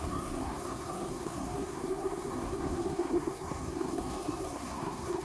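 MTR M-Train subway car running at speed through a tunnel, heard from inside the car: a steady rumble of wheels on rail with a faint steady whine over it.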